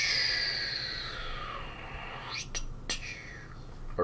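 A person's long breathy exhale, like a soft whispered sigh, falling in pitch and fading over a couple of seconds, followed by two or three light clicks.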